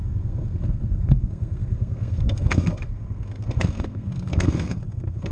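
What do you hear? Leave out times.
Off-road vehicle engine at low revs under a heavy rumble.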